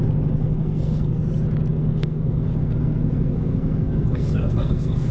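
Steady road and engine drone inside a moving car's cabin at highway speed, with a low, even hum.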